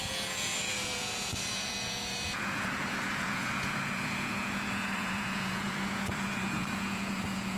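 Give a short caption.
Electric motor and propeller of a small RC airplane whining as it flies past, the pitch wavering, over a steady low hum, with a few sharp knocks and low rumbles.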